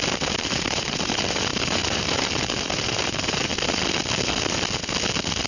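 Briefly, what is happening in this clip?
Onboard sound of a Caterham Academy race car (Ford Sigma 1.6 four-cylinder) at racing speed, engine and wind noise buffeting the open car.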